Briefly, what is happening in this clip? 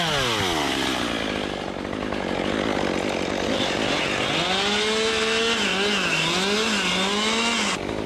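Gas chainsaw revved to full throttle in about five bursts, dropping back between them, its pitch sagging and wavering during some bursts as it works through wood.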